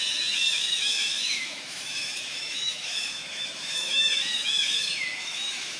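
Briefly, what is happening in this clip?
Outdoor animal chorus of many high chirps and short calls.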